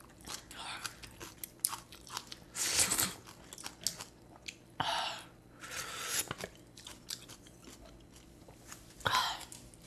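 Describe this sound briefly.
Close-up eating noises of a person chewing a mouthful of instant ramen noodles: soft wet smacks and clicks throughout, with a few louder short slurps.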